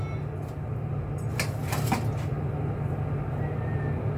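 Steady low rumble of kitchen cooking equipment at the stove, with two light metal clinks of a ladle against a pot about one and a half and two seconds in.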